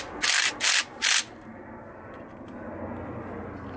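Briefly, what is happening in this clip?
Cordless drill-driver running on the bolts of a brake hub and rotor in two spells of short bursts.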